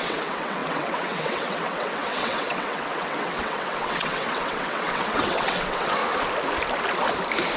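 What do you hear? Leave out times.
Steady rush of a small stream's flowing water.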